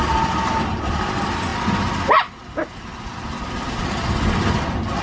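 A dog gives a few short yips, the loudest about two seconds in. Under them runs the steady sound of the lorry's machinery hauling a static caravan up onto its trailer.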